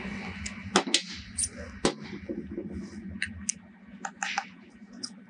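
Scattered sharp metallic clicks and taps as a preset torque wrench works the clamping screw of an ETP hydraulic tool holder, over a low steady hum that fades about halfway through.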